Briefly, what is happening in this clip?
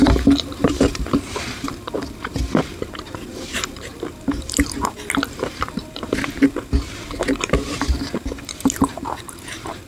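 Close-miked chewing and crunching of black slate pencil and white paste, with wooden sticks scraping through the paste in a clay bowl.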